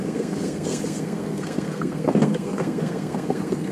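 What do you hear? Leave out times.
Water splashing and lapping around a fishing kayak.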